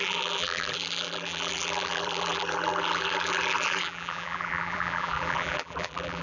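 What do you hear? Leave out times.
Cars accelerating hard past one after another, engines revving up with climbing pitch and dropping back at gear changes.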